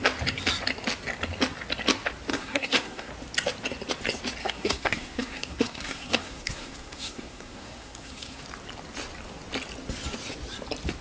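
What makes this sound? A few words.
slurping noodles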